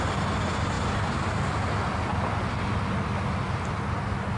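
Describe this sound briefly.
Low, steady rumble of a passing vehicle with a faint high whine.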